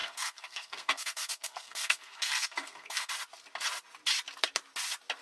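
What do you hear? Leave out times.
Air-fed undercoating spray gun spraying Fluid Film rust preventive onto a mower deck, the trigger pulsed in many short hissing bursts.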